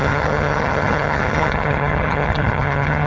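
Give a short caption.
Cagiva Supercity 50's small two-stroke engine running steadily as the motorcycle rides along, with wind and road noise.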